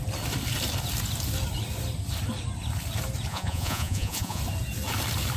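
Hands pulling water hyacinth and weeds out of shallow muddy water, making faint rustling and squelching. Faint short calls repeat in the background.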